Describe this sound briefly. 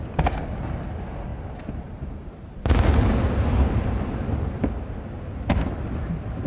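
Aerial firework shells bursting over the sea.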